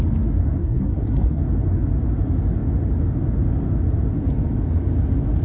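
Steady low rumble of a car driving along a paved road at speed.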